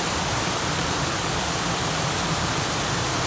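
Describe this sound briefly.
Small waterfall on a stream: water pouring and splashing in a steady, even rush.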